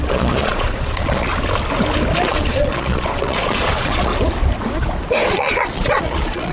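Water splashing as a child kicks on a bodyboard in shallow lake water and tumbles off it, with voices in the background and a louder burst of voice and splashing about five seconds in.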